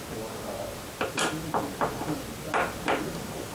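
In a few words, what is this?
curtain rod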